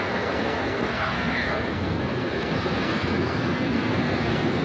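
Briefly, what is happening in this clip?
Freight train of intermodal wagons loaded with truck trailers rolling through a station without stopping: a loud, steady rumble of wheels on rail.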